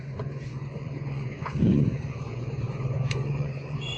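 A steady low mechanical hum that stops just before the end. A short dull thud comes about two seconds in, with a few faint clicks.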